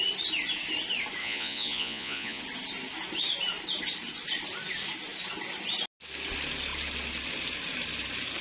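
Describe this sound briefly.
Several aviary birds chirping and calling in quick runs of short, high notes, over a steady rush of running water.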